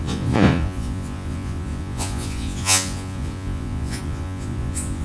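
A few light knocks and clicks of kitchen utensils being handled while powdered peanut butter is measured out, the loudest about half a second in and softer ones after, over quiet room tone.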